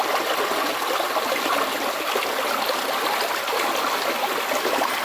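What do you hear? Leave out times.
Shallow river running over rocks.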